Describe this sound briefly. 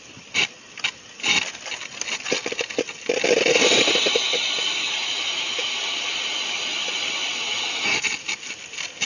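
Small mountain stream trickling and splashing among wet rocks, with irregular crackles and clicks throughout.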